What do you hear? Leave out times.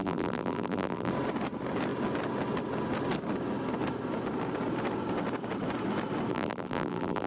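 Honda Deauville V-twin motorcycle engine running at road speed, with wind rushing over the microphone.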